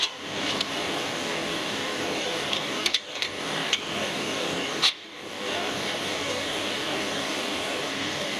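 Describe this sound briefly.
Sharp metallic clicks and knocks from a crankshaft grinder's workhead chuck as its clamps are loosened.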